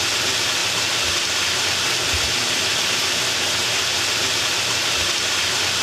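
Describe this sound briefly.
Shower running.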